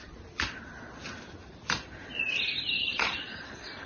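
Three sharp smacks about a second and a quarter apart: a foot landing rear-leg roundhouse kicks on a target held up in a gloved hand.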